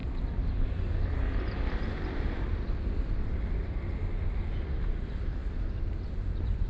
鹽埕區南端里, Kaohsiung City - walking
Walking through the park and parking, Birds singing, Morning park
Yancheng District, Kaohsiung City, Taiwan, 14 May 2014, 06:21